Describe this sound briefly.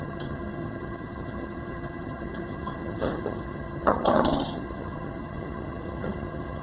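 Hand chisel paring waste from a wooden dovetail socket.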